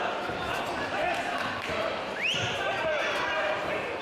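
Echoing sports-hall bustle around a kickboxing bout: overlapping shouting voices, with a few short knocks and a brief rising squeak about two and a half seconds in.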